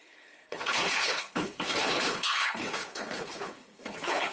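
Irregular scraping and knocking of a heavy cast-iron Cummins 6.7 cylinder head being shifted and handled against the engine block, in five or so rough bursts starting about a second in.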